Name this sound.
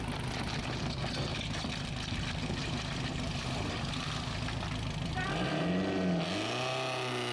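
fire pump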